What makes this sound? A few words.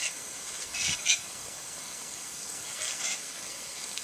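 bird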